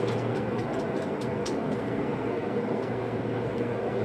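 Steady room hum, with a few faint ticks from trading cards being handled and shuffled in the hands during the first second or two.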